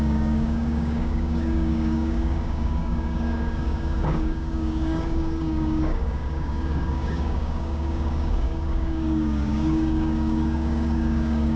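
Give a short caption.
Caterpillar excavator's diesel engine and hydraulics running steadily, heard from inside the cab, with a deep rumble and a steady whine. The pitch sags briefly a handful of times as the arm works.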